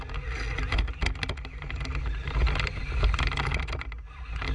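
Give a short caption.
Traxxas Stampede 2WD RC monster truck driving, heard from a GoPro mounted on the truck.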